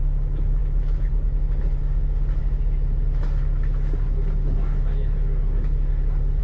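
Steady low rumble of a moving vehicle, heard from inside, with a few faint clicks and rattles.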